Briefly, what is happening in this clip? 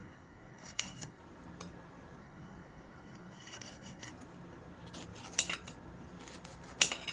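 Kitchen knife slicing green bell pepper on a ceramic plate: scattered sharp clicks of the blade striking the plate.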